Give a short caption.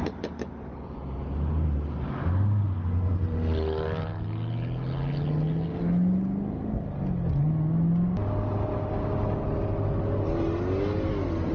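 Several car engines revving and accelerating as cars pass by, their pitch rising and falling throughout.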